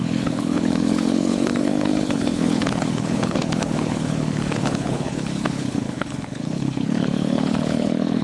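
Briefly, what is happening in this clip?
Royal Enfield Thunderbird's single-cylinder engine running at road speed, its exhaust note rising and falling as the throttle is opened and eased off, with a few quieter stretches on a closed throttle.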